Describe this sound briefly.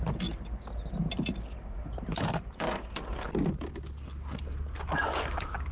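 Metallic clicks, knocks and rattles of a folding bicycle being unfolded and set up by hand, its frame and handlebar stem knocking as they are moved.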